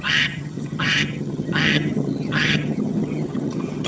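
A bird calling four times in an even series, short harsh calls about three-quarters of a second apart.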